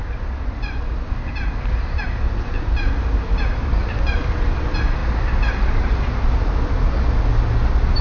Brussels, Jardin Expérimental Jean Massart Experimental Garden